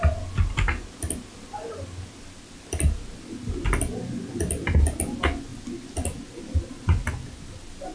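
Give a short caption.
Scattered computer mouse clicks and keyboard key presses, faint and irregular.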